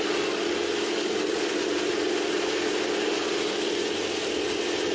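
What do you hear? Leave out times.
1/16-scale RC tank sound unit playing a steady simulated tank-engine sound through its small speaker as the model drives, even in level throughout.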